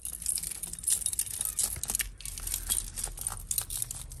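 A pile of costume jewellery being handled and untangled by hand: metal chains and beads clinking and rattling against each other in many small, irregular clicks.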